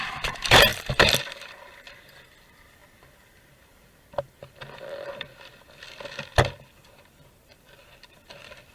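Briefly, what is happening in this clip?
Motorcycle crash heard from the bike's own camera.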